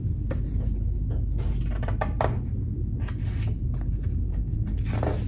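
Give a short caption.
Pages of a picture book being handled and turned: a string of faint paper rustles and crackles.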